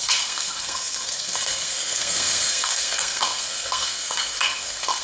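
Ginger, garlic and green chilli paste sizzling as it hits hot oil in an aluminium kadhai, a steady hiss, with several sharp clicks and taps as a spoon scrapes the paste from a steel bowl into the pan.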